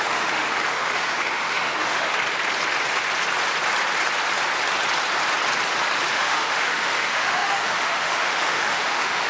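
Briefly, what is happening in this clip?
Sustained applause from a large crowd of people clapping, steady throughout.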